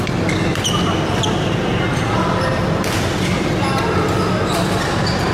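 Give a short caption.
Badminton rackets striking shuttlecocks in sharp, scattered pops, with short high squeaks of court shoes, over background chatter and a steady hum in a large sports hall.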